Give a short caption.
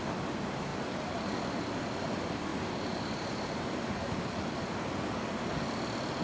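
Diesel locomotives of an approaching coal train running in a steady rumble, with a faint high-pitched whine above it.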